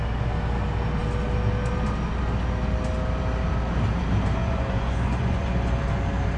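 Hitachi IGBT VVVF inverter of a 223 series 2000 electric train, heard from inside the motor car as it accelerates: a thin whine climbing slowly in pitch and stepping up a few times, over the low rumble of the wheels on the rails.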